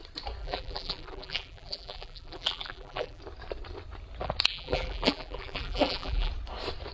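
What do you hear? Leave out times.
A person chewing and biting food right at a clip-on lapel microphone, a steady run of irregular small clicks and crunches.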